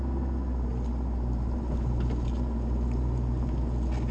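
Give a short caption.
Excavator's diesel engine running steadily under load while the hydraulics work the boom and bucket, digging a trench in wet mud, with scattered knocks and clanks from the bucket.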